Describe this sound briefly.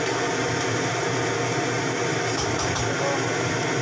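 A steady mechanical kitchen hum.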